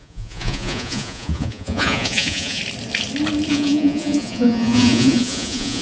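Shower turned on: water starts spraying from the shower head, building up and growing fuller about four and a half seconds in. Two short steady tones sound near the middle as it comes on.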